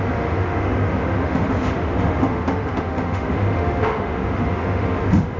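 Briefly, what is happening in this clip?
Steady machine drone with a low hum, from running kitchen equipment, under a few sharp clicks and knocks as a knife works through a tuna loin on a plastic cutting board.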